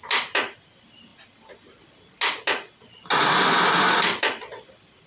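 A CRT TV worked from its front-panel buttons: pairs of short sharp clicks, three times, and about a second of static hiss from the TV's speaker in the middle, with no signal tuned in. This is the newly repaired sound output being checked.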